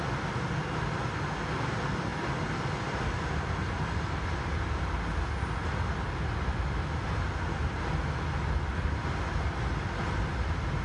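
Steady low rumble and hiss on a Boeing 777-200ER flight deck, with the engines running at idle while the aircraft stands parked after pushback. The low rumble grows stronger about three seconds in.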